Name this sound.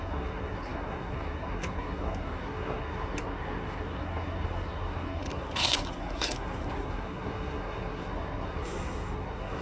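cracker crunch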